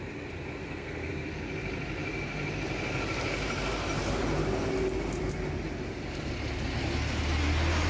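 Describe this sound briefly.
Road traffic.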